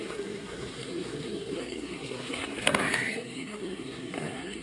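Steady low outdoor rushing noise with a faint hum. About two and a half seconds in there is a sharp knock and a brief scuffing rustle as someone sits down on a stone pond edge, and a shorter sliding scrape comes near the end.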